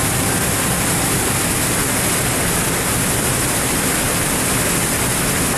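Water cascading down a small rocky waterfall into a pool, a steady rushing splash. A soft piano note comes in near the end.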